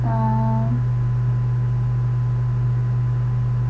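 Steady low electrical hum with a thin high whine above it, likely picked up by the webcam recording. About half a second in, a woman's voice gives a short, level hum.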